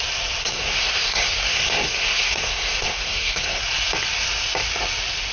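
Ground spice masala sizzling in hot oil in a metal wok, with a spatula stirring it and clicking against the pan about eight times, roughly every half second.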